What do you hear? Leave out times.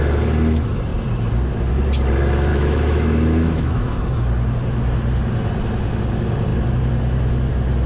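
Caterpillar C15 diesel engine of a Kenworth T800 semi, heard from inside the cab, running under load while pulling through its gears; the engine note steps at several shifts.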